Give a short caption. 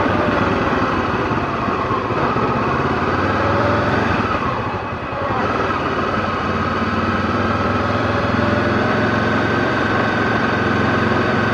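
2013 Honda CB500X's parallel-twin engine, fitted with a Staintune exhaust, running at low revs as the motorcycle rolls slowly along.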